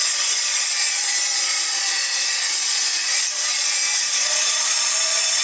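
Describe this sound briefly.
Table-mounted router cutting a dado in a timber strip: a steady high whine whose pitch wavers slightly as the bit takes the wood.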